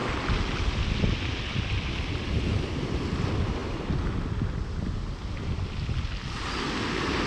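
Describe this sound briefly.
Sea surf breaking and washing up a pebble beach, with wind buffeting the microphone.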